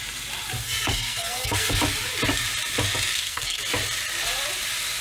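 Raw seasoned pork ribs sizzling on the preheated grill plate of a Ninja Foodi XL indoor grill as more are laid on, with a run of sharp clicks from a metal fork starting about a second in.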